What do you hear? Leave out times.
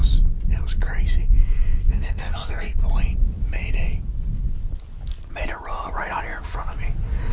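A person whispering in short phrases with pauses between them, over a steady low rumble.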